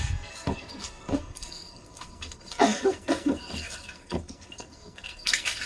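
Scattered light taps and knocks of a plastic laundry basket and a toy ball on a tile floor as cats play with them, with a quick run of short pitched sounds about two and a half seconds in and a brief scraping hiss near the end.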